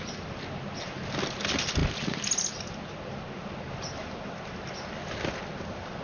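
A bird's wings flutter in a short burst about a third of the way in, with a single sharp knock among the flaps. A few short, high chirps follow, and a faint click comes near the end.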